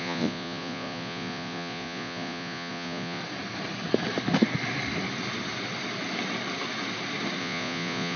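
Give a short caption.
Heavy hail and rain pelting down in a steady hiss that slowly grows louder.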